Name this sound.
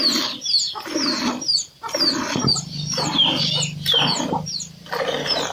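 cow milking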